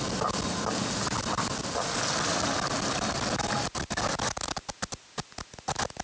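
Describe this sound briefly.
Food sizzling in a wok while a wooden spatula stirs and taps against the pan as garlic and onion fry.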